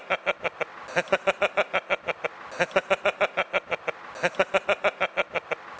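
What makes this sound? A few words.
laughter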